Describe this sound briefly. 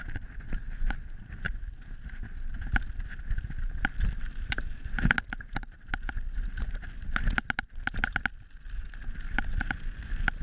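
Mountain bike descending a rooty dirt trail at speed: a constant rattle of sharp clicks and knocks as the wheels and frame hit the roots, over a low rumble of tyres and wind on the microphone and a steady high hum.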